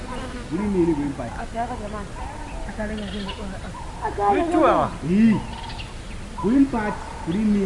Sebungwe River Mouth, Binga, Zimbabwe - Near the fishpond of the Tuligwasey Women
Ambience at our arrival near the new fishpond build by the Tuligwazye Women's Group. Zubo Trust has been supporting the women in this new project.
24 May 2016